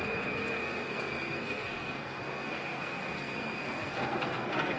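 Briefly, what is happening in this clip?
Street ambience with a steady low engine hum from traffic.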